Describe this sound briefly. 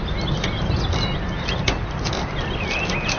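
Birds chirping in short calls over a steady low background, with scattered sharp clicks of prayer beads being worked in a hand.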